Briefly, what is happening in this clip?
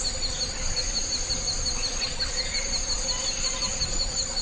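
Steady high-pitched insect trilling, cricket-like.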